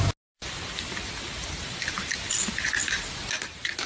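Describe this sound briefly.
Scattered small sharp clicks and crackles of dry cat kibble over a faint hiss, bunched in a couple of clusters.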